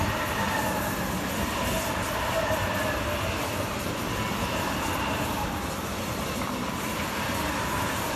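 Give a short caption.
ICE high-speed electric train passing close by at speed: a steady rumble of wheels on rail with several whining tones that slowly fall in pitch.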